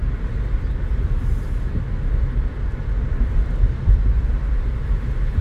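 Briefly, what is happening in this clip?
Car pulling away and accelerating, heard inside the cabin.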